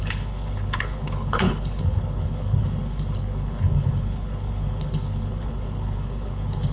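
Scattered clicks of a computer keyboard and mouse, several in quick pairs, over a steady low hum.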